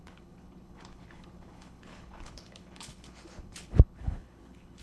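Plastic bag and foil crinkling with scattered small clicks and taps as bacon and a bag of brown sugar are handled on a kitchen counter, with a sharp knock about four seconds in and a lighter one just after.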